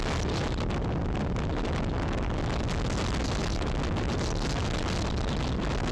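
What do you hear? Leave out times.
Strong storm wind buffeting a phone's microphone in a steady, very loud rumble, with heavy surf breaking on the beach underneath.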